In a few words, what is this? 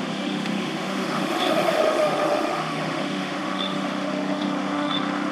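vehicle engine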